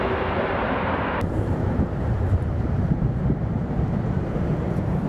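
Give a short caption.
Twin-engine jet airliner on its landing roll on a wet runway: a steady roar of engines and spray with a faint engine hum.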